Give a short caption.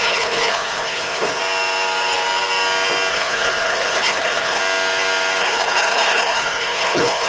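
Electric hair clippers buzzing steadily as they shave a head, the blades running through the hair.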